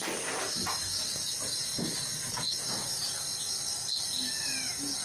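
Dusk chorus of crickets and other insects in tropical rainforest, a steady high-pitched drone. A few sharp clicks come through it, and in the second half there is a run of short, evenly repeated calls from another animal.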